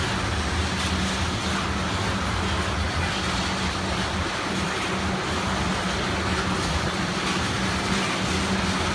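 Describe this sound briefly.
Freight train of tank cars rolling past: a steady rumble of steel wheels on rail with a low hum under it.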